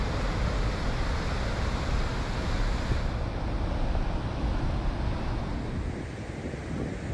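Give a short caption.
Roar of a large waterfall and its rapids: a dense, steady rush of water.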